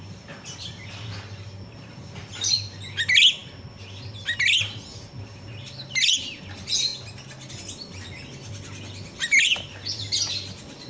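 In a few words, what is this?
starling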